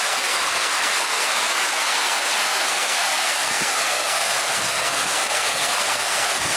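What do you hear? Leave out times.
Running stream water, a steady rush.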